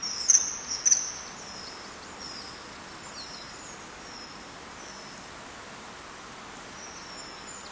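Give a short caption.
Common kingfisher calling.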